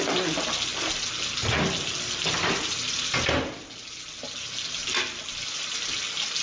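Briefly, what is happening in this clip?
Water running from a tap into a kitchen sink, with a few sharp knocks.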